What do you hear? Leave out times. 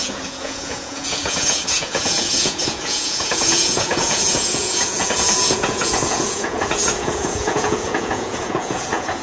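Tobu 350 series limited express electric train pulling away and passing, its wheels clacking over the rail joints and its motors humming with a slowly rising pitch.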